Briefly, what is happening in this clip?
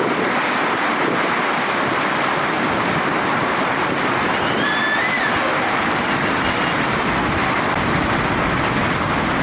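Strong gusty wind blowing steadily.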